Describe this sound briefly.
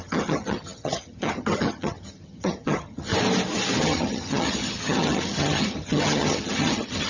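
Paper cups being tapped down and slid over the top of a cardboard box as they are shuffled.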